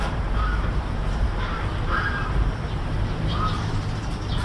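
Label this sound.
bird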